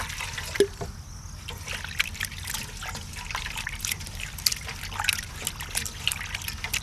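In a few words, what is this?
water splashing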